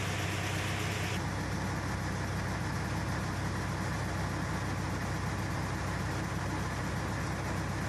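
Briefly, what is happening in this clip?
River taxi boat's inboard diesel engine running steadily under way, a loud, even, deep drone.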